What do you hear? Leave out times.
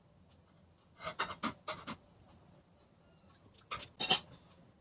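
A small spoon clinking and scraping against a plate as a baby feeds itself, in scattered sharp taps.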